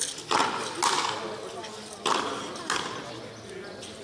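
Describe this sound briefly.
Frontenis rally: a hard rubber ball cracking off stringed rackets and the fronton's concrete wall, more than a dozen sharp impacts at irregular intervals, each ringing briefly off the walls.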